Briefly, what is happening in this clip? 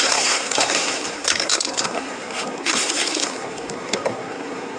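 A hooked bass splashing at the water's surface beside a boat as it is brought in and landed by hand.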